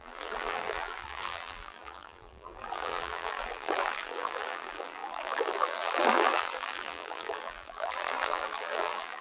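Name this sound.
sea waves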